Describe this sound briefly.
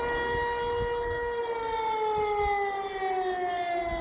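Chilean emergency alert alarm.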